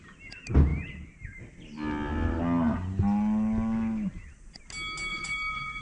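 A cow moos once, a long call of about two seconds that slides down and settles on a lower, steady note. A short, loud thump comes about half a second in, and near the end a bell-like ringing tone begins.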